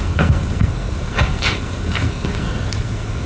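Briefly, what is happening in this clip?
Scattered light clicks and taps of stained glass pieces knocking against each other and the wooden worktable as a new copper-foiled section is set into a panel.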